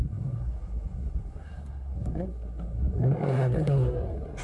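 Lexus IS F's naturally aspirated 5.0-litre V8 heard through its exhaust, running at idle and revved twice: a short blip, then a longer rev that climbs and falls back to idle.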